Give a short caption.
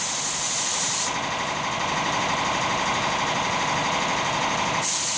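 Siphon-feed compressed-air spray gun hissing steadily as it sprays wood finish.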